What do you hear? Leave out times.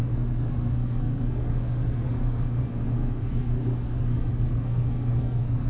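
A limited express electric train standing at a station, its onboard equipment giving a steady low hum.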